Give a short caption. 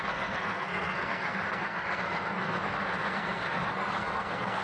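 NGG16 Garratt narrow-gauge steam locomotive working a goods train, its exhaust and the wagons' wheels on the rails making a steady rumble.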